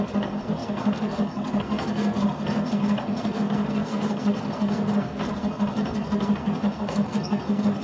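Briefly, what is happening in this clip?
Metal lathe running steadily while a thread tap spinning in the chuck hobs worm-gear teeth into a free-turning gear blank: a steady hum with a fast, even rattle of the cut.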